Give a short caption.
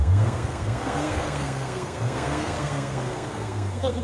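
BMW X1 M35i's 2.0-litre turbocharged four-cylinder through its factory exhaust, revved a few times.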